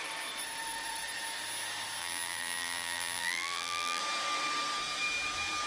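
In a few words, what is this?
vacuum cleaner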